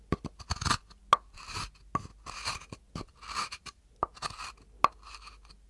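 A wooden spoon scraping and knocking against a turned wooden cup: irregular sharp wooden clicks mixed with short rasping scrapes, a few a second.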